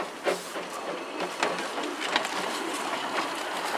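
Hunslet 0-4-0 saddle tank steam locomotive moving slowly on narrow-gauge track. Irregular clicks and knocks in the first couple of seconds give way to a steadier mechanical noise as it comes close.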